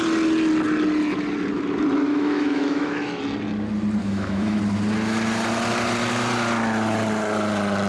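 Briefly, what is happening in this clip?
Racing car engines at speed as several historic race cars pass one after another, each engine note slowly rising and falling in pitch.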